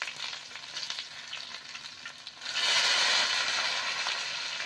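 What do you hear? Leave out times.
Banana-leaf-wrapped fish parcels frying in hot oil on a cast-iron dosa griddle.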